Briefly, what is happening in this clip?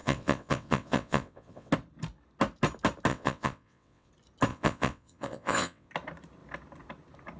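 Hammer striking thick wire clamped in a small bench vise, bending it to a right angle.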